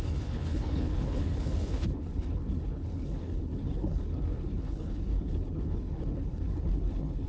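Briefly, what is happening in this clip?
Car cabin noise while driving: the low, steady rumble of the engine and tyres heard from inside the car.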